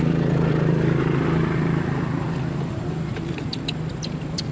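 A motor vehicle engine is heard passing, loudest in the first two seconds and then fading away. Near the end come several short, sharp, high-pitched clicks or chirps.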